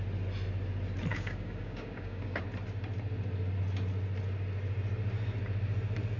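Plastic tail light bulb socket being twisted in its housing, giving a few light clicks, over a steady low hum.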